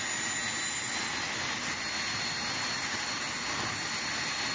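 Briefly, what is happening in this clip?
Jet car's jet engine running loud and steady, its high whine rising slowly.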